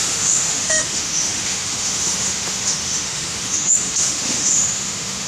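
Scattered short, high-pitched animal chirps, each a quick upward or downward glide, over a steady outdoor background hiss, with a couple of faint clicks.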